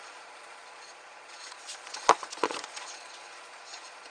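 Two light knocks, a third of a second apart, a little over two seconds in, over faint hiss, as the plastic-held 18650 battery pack is handled on a wooden workbench.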